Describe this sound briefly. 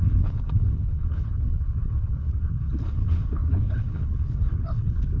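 Steady low rumble of a moving double-deck passenger train, heard from inside the coach, with scattered faint clicks and knocks.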